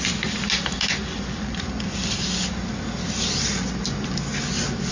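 A sheet of paper being folded by hand on a cutting mat: a few sharp crackles of the paper in the first second, then two soft rubbing sweeps as fingers press the fold flat.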